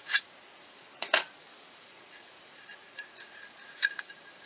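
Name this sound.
rifle parts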